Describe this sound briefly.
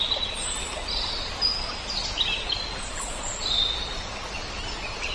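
Birds chirping in short, repeated high calls over a steady background hiss.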